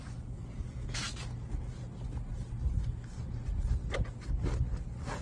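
Microfiber towel rubbing across car window glass, wiping the sprayed glass cleaner dry in several separate strokes.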